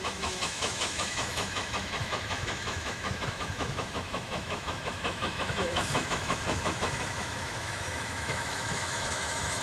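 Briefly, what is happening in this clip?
Steam locomotive working up to the station.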